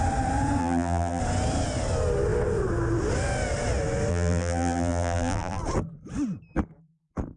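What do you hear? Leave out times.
Racing quadcopter's brushless motors, heard from its onboard camera, whining and swooping up and down in pitch with the throttle.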